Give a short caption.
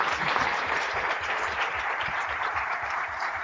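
Audience applauding.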